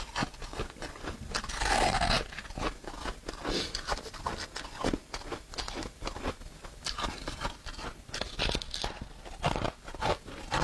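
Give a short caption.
Close-miked biting and chewing of flaky freezer frost: crunchy, crackling bites, with a few louder bites spread through between steady crunching chews.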